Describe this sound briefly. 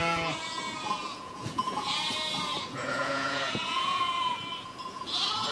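Lambs bleating, several calls overlapping, one after another with short gaps.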